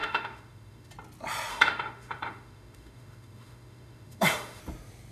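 Short, loud breathy huffs and mouth noises from someone chewing a full mouthful of food, with a short grunt near the end, against the burn of hot sauce; a sharp click about one and a half seconds in as the food and plate are handled.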